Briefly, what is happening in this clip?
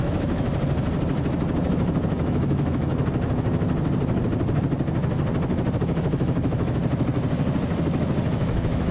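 Bell 206 JetRanger helicopter's turbine engine and two-blade main rotor running loud and steady.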